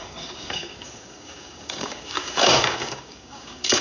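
A few knocks and clatters of small hard objects being handled and set down. The loudest comes about two and a half seconds in, and another sharp one near the end.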